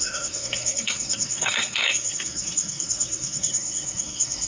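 A few light clicks and taps of multimeter test probes being set on the amplifier's circuit board, the two loudest close together about two seconds in. A steady high-pitched chirping continues behind them.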